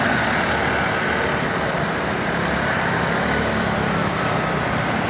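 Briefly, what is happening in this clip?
Motor vehicles wading through a deeply flooded road: a steady rush and splash of floodwater over running engines.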